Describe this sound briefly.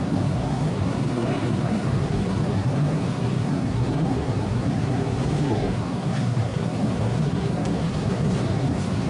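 Steady, loud hiss of room noise in a hushed church sanctuary, with a few faint scattered sounds from the congregation.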